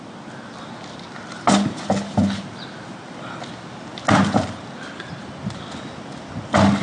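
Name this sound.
tire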